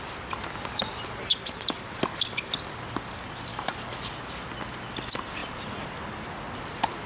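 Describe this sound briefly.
Tennis rally on a hard court: a string of sharp pops from racket strikes and ball bounces.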